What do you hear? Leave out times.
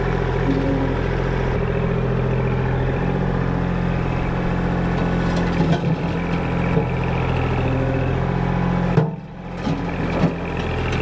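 Kubota L2501 compact tractor's three-cylinder diesel engine running steadily while its front loader works the bucket through sandy soil.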